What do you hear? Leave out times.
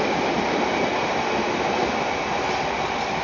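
London Underground S8 Stock train pulling away.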